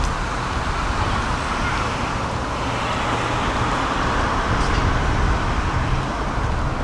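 Steady rolling rumble and hiss of a vehicle in motion.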